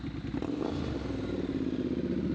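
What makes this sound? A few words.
motorcycle engine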